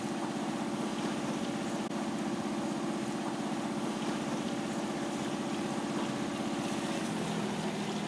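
Sailboat's engine running steadily under way, a continuous pulsing drone. Its note drops lower about seven seconds in.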